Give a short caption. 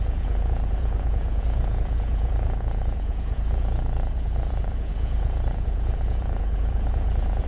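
Peterbilt 352 cabover's diesel engine running, heard from inside the cab as a steady low rumble.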